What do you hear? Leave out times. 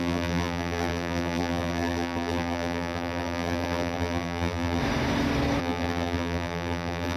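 Atlas Copco ZT-series oil-free rotary screw air compressor running, a loud, steady mechanical hum with a low drone.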